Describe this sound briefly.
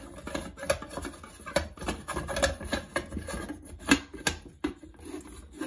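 Fingers handling the glass globe and metal tab of a recessed shower-light enclosure while lining it up, making irregular light clicks, taps and scrapes.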